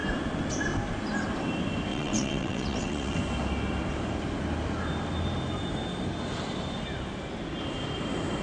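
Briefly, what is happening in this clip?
Boeing 777's twin jet engines at takeoff power on the takeoff roll, heard from afar as a steady roar with a high whine that comes and goes.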